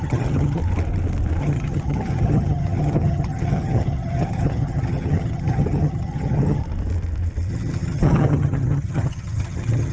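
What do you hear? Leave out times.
E-bike riding over a snowy trail.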